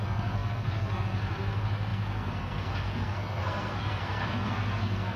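Motor vehicle engine running steadily with a constant low hum.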